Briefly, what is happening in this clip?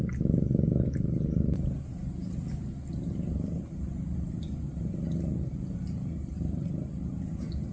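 Maine Coon cat purring close to the microphone.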